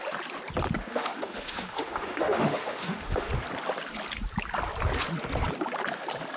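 Kayak paddle strokes: the double-bladed paddle dipping and splashing in the water, one stroke after another, with dull low thumps in between.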